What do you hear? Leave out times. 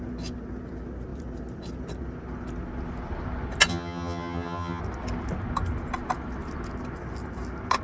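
Someone eating: faint chewing with scattered sharp clicks, over a steady low hum.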